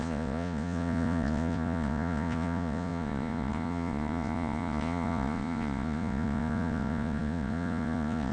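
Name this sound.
car engine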